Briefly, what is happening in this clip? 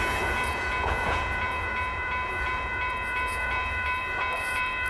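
Railroad grade-crossing warning bell ringing in a steady, even rhythm.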